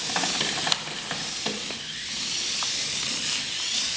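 Air Hogs Hyper Tracks remote-control cars running on a hard laminate floor, their small electric motors giving a steady high whir, with a few sharp clicks and knocks in the first two seconds.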